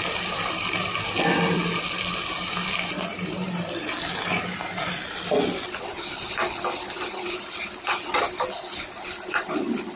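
Metal spoon stirring and scraping chopped boiled potatoes in a pan over a faint frying sizzle. In the second half the spoon clicks and taps sharply against the pan several times.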